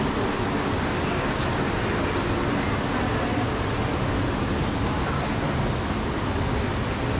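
Steady background din of a busy shopping mall: indistinct crowd chatter mixed into an even, wash-like noise.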